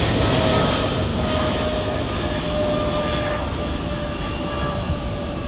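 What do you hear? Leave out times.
Jet airliner's engines at takeoff power: a loud, broad rumble with steady whining tones that slowly fades as the aircraft climbs away.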